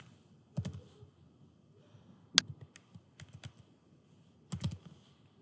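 Computer keyboard keys being pressed in a few scattered, irregular clicks with pauses between them, a few louder ones standing out.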